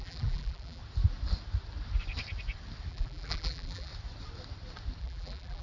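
A faint, brief animal call about two seconds in, over a steady low rumble.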